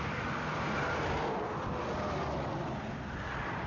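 Steady freeway traffic noise: the even rush of tyres and engines of cars and trucks passing at speed, starting abruptly.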